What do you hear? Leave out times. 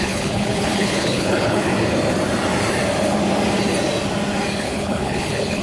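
Double-stack intermodal well cars loaded with containers rolling past close by: a steady rumble of steel wheels on the rails, with continuous clickety-clack.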